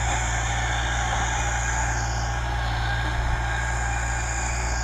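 Farm tractor engine running steadily while plowing the field, heard from a distance.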